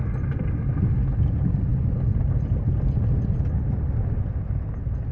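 Car driving along a gravel road, heard from inside the cabin: a steady low rumble of the tyres on gravel and the running engine, with a few faint ticks.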